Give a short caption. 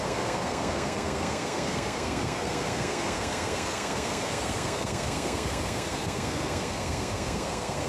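Ocean surf breaking on a sandy beach: a steady, continuous wash of waves.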